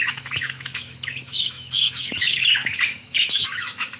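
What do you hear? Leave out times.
Pet budgerigars chattering and warbling: a steady stream of rapid chirps and short squawks, with barely a pause.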